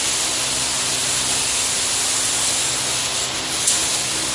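Compressed air hissing steadily from a gravity-feed paint spray gun. Its fluid flow is turned way down, so it sends out mostly air while misting a light coat of catalyzed urethane base. A brief sharp click comes about three and a half seconds in.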